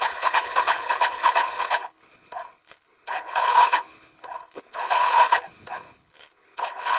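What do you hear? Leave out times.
Kawasaki KLX 140's electric starter cranking the engine in five attempts, one long and four short, with a steady whine and no firing. The engine won't catch; the owner blames a weakening battery and a flooded carburettor.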